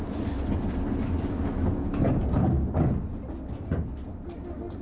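Interior of a JR 103 series electric train running slowly: a steady low rumble of motors and wheels, with a few heavy clunks about two, three and four seconds in as the wheels cross rail joints.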